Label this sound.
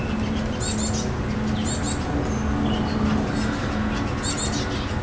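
bird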